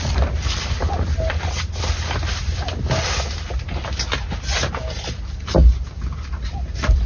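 Rustling and small clicks of things being handled, with a sharper thump about five and a half seconds in and another near the end.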